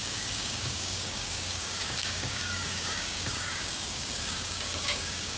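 Vegetable slices (eggplant among them) sizzling steadily on a hot barbecue grill plate.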